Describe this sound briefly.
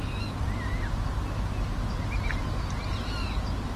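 Birds calling: short high chirps and calls scattered throughout, over a low steady hum.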